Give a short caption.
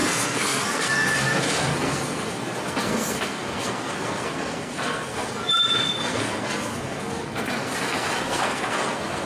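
Intermodal freight train's container and trailer cars rolling past, with a steady rumble of steel wheels on rail and an irregular clickety-clack over rail joints. A few short, high wheel squeals come through.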